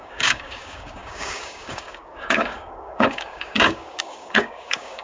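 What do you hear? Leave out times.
A hand tool knocking and scraping while spreading old straw-and-pine-shaving coop litter over the ground: about six sharp, irregular knocks.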